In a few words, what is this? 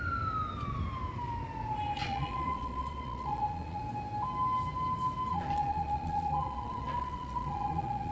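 siren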